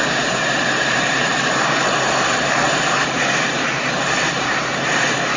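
Hot air rework station blowing a steady hiss of hot air through its nozzle, heating a micro USB connector on a circuit board to melt the solder under it.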